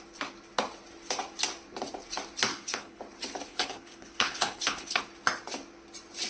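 Utensil clinking and scraping against a bowl while stirring besan batter with curd-water and oil, in irregular taps a few times a second.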